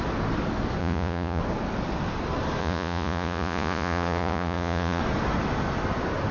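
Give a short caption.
City street traffic noise: a steady rumble of road traffic.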